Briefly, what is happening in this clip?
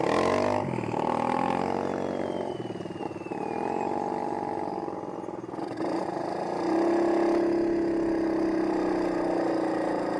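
Quad (ATV) engine revving in a few quick rises and falls.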